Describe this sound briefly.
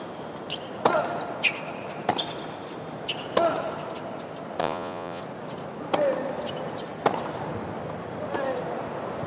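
Tennis ball being struck back and forth in a long rally on a hard court.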